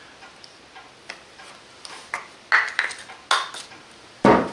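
Light clicks and taps of small metal hub parts and a plastic grease tube being handled and set down on a table, with one louder knock near the end.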